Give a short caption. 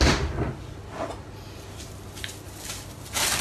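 Kitchen handling sounds while pastry dough is fetched: a few scattered knocks and clunks.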